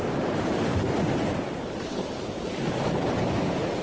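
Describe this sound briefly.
Ocean surf.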